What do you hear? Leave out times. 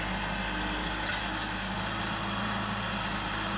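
Kubota tractor's diesel engine running steadily as the tractor drives about, its note shifting slightly a few times.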